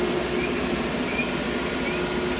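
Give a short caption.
Steady machine hum with hiss.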